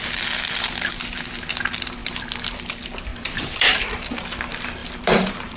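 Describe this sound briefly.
Eggs cracked into buttered steel egg rings on a hot Vevor flat-top griddle.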